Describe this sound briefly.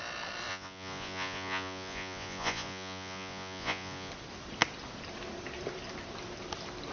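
Cats lapping water from a bowl: a soft, uneven run of small wet ticks and clicks, with a few sharper clicks.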